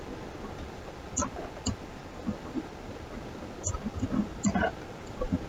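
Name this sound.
mouse click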